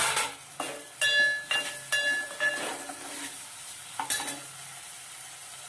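A steel ladle stirring chopped tomato and onions in a metal pan of hot oil: a loud scrape, then a run of sharp ringing clinks of ladle on pan, and one more clank about a second and a half later, over a faint steady sizzle of frying.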